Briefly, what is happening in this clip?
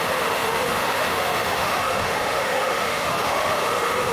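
Handheld hair dryer running steadily on its low-speed, cool setting, blowing on a lifted section of hair.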